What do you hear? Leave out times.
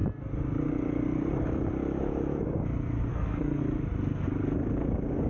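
Kawasaki KLX 250's single-cylinder four-stroke engine running steadily under way.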